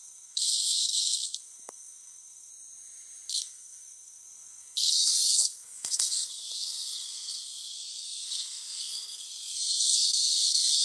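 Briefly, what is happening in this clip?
A cicada buzzing in harsh, loud bursts as a cat grabs and bats at it, the insect's distress buzz when seized.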